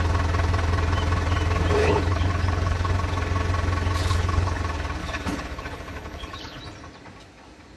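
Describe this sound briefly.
Tractor diesel engine running steadily with a deep hum.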